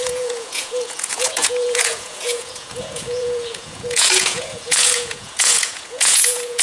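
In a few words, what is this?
airsoft pistol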